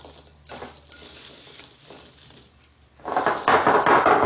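Slotted spoon stirring sugar-coated cranberries in a glass bowl: faint rustling at first, then, about three seconds in, a louder stretch of rattling and scraping as the berries tumble against the glass.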